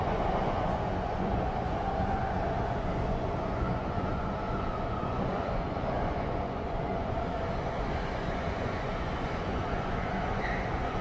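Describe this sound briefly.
Tokyo Metro 7000 series train (set 7120F) running between stations, heard from inside the passenger car: steady wheel and running noise with no break or stop.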